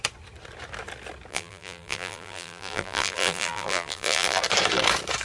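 Clear plastic blister packaging of a carded action figure being handled as it is opened: a few sharp clicks and taps, then plastic crinkling and crackling from about three seconds in, loudest near the end.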